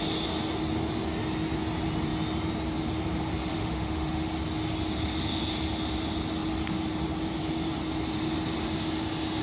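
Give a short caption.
Steady drone of jet aircraft on an airport ramp.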